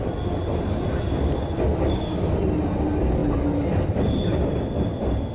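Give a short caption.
JR 221 series electric train running on rails, heard from inside the car: a steady low rumble of wheels on track, with a high-pitched wheel squeal that comes and goes several times and a few sharp clicks over rail joints.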